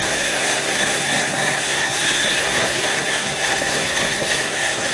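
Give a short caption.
Wood lathe running while a long boring bar hollows out the inside of a wooden vase, the cutter steadily shearing off shavings.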